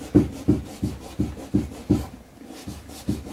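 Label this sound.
cloth rubbing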